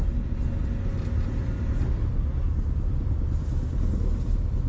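Steady low rumble of a ferry under way, its engines running with a faint steady hum above the drone.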